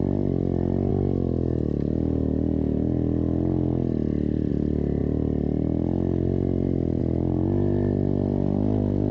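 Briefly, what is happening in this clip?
SSR 125 pit bike's single-cylinder four-stroke engine running under load while being ridden, the throttle opening and closing so the revs rise and fall.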